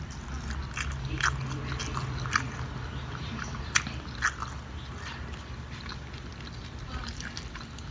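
A person chewing a mouthful of fried perch with the mouth closed: soft wet mouth clicks and smacks. They come every second or so at first and thin out in the second half.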